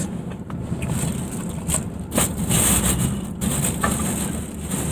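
Rustling handling noise with a couple of sharp clicks about two seconds in.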